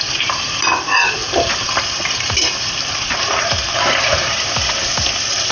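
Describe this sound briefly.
Finely chopped meat frying in hot oil in a heavy pot.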